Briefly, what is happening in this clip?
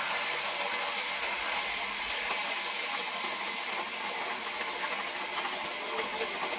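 Large vertical band saw running steadily and ripping a hardwood slab into planks, a constant hissing whine of blade and sawdust.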